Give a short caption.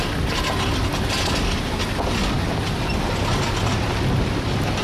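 Steady engine and road noise heard from inside a moving vehicle on an unpaved road, with frequent rattles and knocks from the rough surface.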